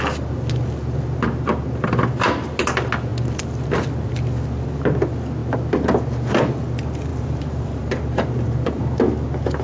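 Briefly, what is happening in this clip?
Plastic push-pin retaining clips being pried out of a radiator-support trim panel with clip-removal pliers: irregular sharp clicks and snaps, sometimes several in quick succession, over a steady low hum.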